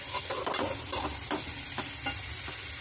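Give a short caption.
Chicken pieces with onions, bell peppers and green chillies sizzling in a metal pan while being stirred, with frequent short clicks and scrapes of the spoon against the pan.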